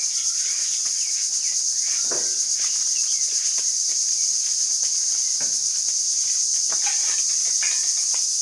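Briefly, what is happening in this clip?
Steady high-pitched insect chorus, unbroken throughout, with a few faint knocks over it.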